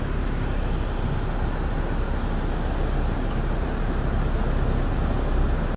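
Turbocharged Trailblazer SS's 6.0 L LS2 V8 running on a hub dyno: a steady, deep rumble with rushing air noise that grows slightly louder, then cuts off abruptly near the end into a different steady low hum.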